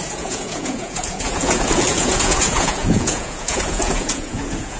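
Domestic pigeons cooing in a loft, with scattered clicks and rustling among the birds.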